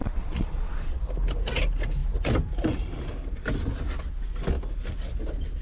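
Plastic dash trim and the climate control panel being pried and pulled from the centre console: a string of irregular sharp clicks and knocks, over a low steady hum.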